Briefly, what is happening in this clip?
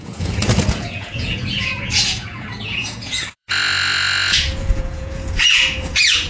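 Lutino cockatiels in a cage chirping and calling, with short high calls one after another and some wing flapping.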